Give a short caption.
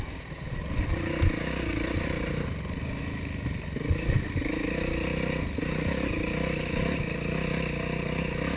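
Yamaha YZ450F single-cylinder four-stroke dirt bike engine revving up and backing off again and again as the throttle is worked over rough trail. The bike rattles throughout, with a sharp knock now and then from hitting rocks and roots.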